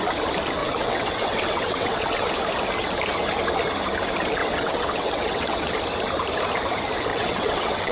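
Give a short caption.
Steady rush of a waterfall and the rocky stream below it, with water trickling and splashing close by. A few short, high chirps come and go.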